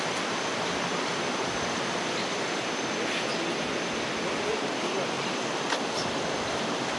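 A steady, even rushing noise with no changes, and a few faint short ticks over it.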